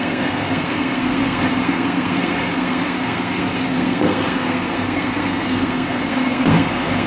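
Steady low hum of a kitchen appliance, with a faint tap about four seconds in and a single sharp clink of kitchenware about six and a half seconds in, as vinegar is spooned into pickle jars and tin lids are set on them.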